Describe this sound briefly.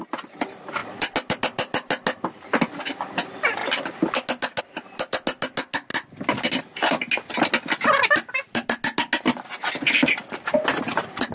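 Steel tyre levers clicking and scraping against a rusty steel wheel rim as an old tractor tyre's bead is levered off in small bites, with several quick runs of sharp clicks.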